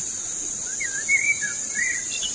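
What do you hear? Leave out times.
Steady high-pitched drone of forest insects.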